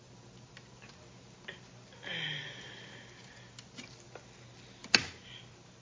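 A metal fork clicking lightly against a cut-glass plate while picking meat and tendons from a turkey leg, with one sharp clink a little after five seconds in.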